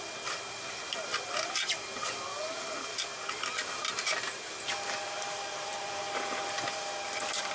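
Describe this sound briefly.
Blue painter's masking tape being pulled off the roll and pressed onto a steel bench vice: scattered crackles, clicks and light taps of tape and hands on metal.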